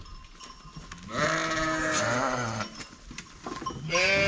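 Sheep bleating: two long, quavering bleats, the second louder and starting near the end.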